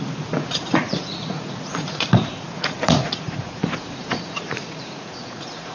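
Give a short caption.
Outdoor garden ambience: scattered sharp knocks and clicks.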